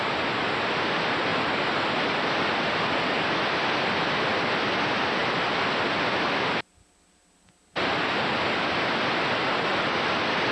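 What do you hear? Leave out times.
Loud hiss of videotape static from a blank stretch of VHS tape.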